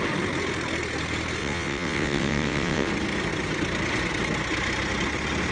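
Diesel engines of a Swaraj 855 FE and a Sonalika DI-50 RX tractor running steadily under heavy load as they pull and push a sand-laden trailer through mud.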